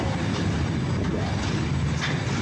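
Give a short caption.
Freight train wagons rolling past on the station tracks: a steady rumble of wheels on rail, with a few faint clicks as wheels cross rail joints.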